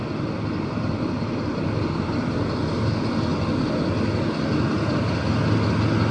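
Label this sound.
diesel railcar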